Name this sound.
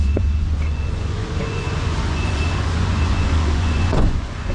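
truck door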